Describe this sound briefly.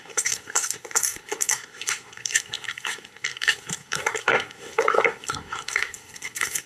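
Shiba Inu chewing a dry treat close by, a run of crisp crunches and wet chewing clicks, with a few louder crunches along the way.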